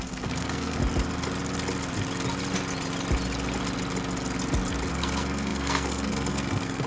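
Small motor running with a steady engine-like hum and a few scattered low knocks, driving a miniature juice-pressing machine.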